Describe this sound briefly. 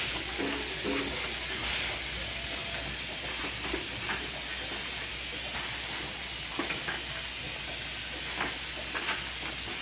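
Automatic bottle filling and pump-capping line running: a steady, loud high hiss with irregular clicks and clatter from the machinery and a low hum underneath.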